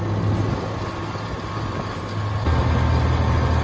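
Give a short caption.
Old farm tractor engines running steadily as the tractors drive along the road, a loud low engine note.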